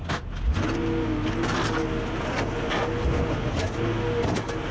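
A utility trailer's metal mesh ramp being lowered, with several sharp metal clanks about a second apart, over the steady hum of machinery running in a scrapyard.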